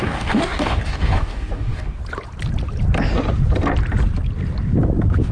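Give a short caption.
Water splashing as a small tope thrashes at the surface beside a kayak and is swung up out of the water on the line.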